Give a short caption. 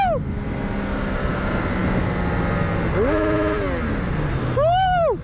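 Motorcycle engine under way.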